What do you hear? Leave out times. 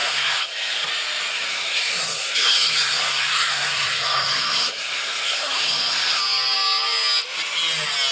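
Angle grinder with a cut-off disc cutting through 2 mm steel plate along a marked line. The motor's whine sags in pitch each time the disc bites into the steel and climbs back as the load eases, several times over, above a steady hiss of the cut.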